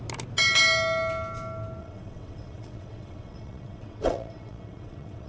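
A single bell-like metallic ring, struck once just under half a second in and fading over about a second and a half. A short knock follows near the end, over a steady low hum.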